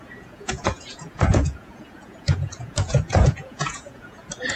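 Typing on a computer keyboard: single key clicks at an uneven pace, with short pauses between them.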